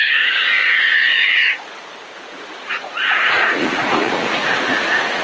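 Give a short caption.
Ocean waves breaking and washing up the beach, swelling and fading, with two bigger surges.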